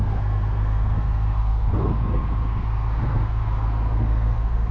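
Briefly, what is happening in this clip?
A car driving: a steady low engine and road rumble.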